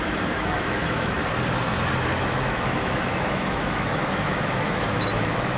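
Steady background hum of distant road traffic, even in level throughout.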